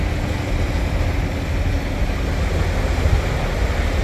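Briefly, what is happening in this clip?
Steady wash of small waves breaking along a shore lined with concrete tetrapods, with a low rumble underneath.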